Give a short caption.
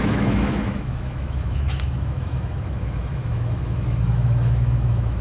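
Electric meat slicer machine running, its motor and blades making a dense, steady whirring with a low hum as it cuts chicken into small cubes.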